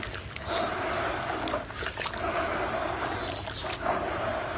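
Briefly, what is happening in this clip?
Wet red dirt being squeezed and churned by hand in a bowl of water, making sloshing, squelching sounds with many small splashes and crackles.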